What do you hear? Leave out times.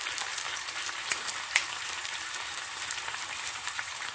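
Two slices of ham frying in oil in a nonstick pan: a steady sizzle with scattered pops and crackles.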